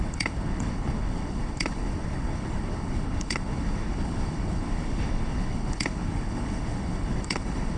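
Computer mouse button clicked five times, single sharp clicks spaced one to two and a half seconds apart, over a faint background hiss.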